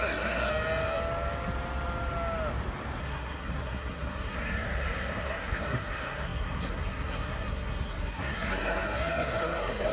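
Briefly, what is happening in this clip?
Cattle mooing inside a loaded livestock trailer.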